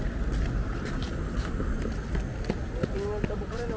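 Outdoor roadside ambience: footsteps on pavement, with wind rumbling low on the microphone and people talking faintly in the background from about three seconds in.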